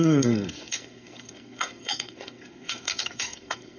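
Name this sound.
spoon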